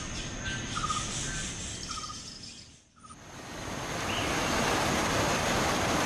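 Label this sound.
stream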